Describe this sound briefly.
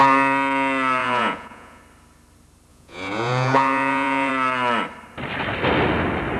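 A short countdown beep.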